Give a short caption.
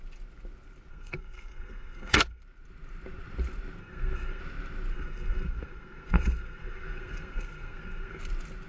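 Specialized Demo 8 downhill mountain bike descending a rough dirt trail: wind rumbling on the microphone, tyres running over dirt, and frequent rattles and knocks from the bike over bumps.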